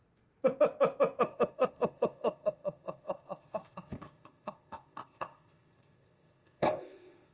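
A man laughing hard: a long run of rapid "ha"s that slows and grows fainter over about five seconds, then one short, loud vocal burst near the end.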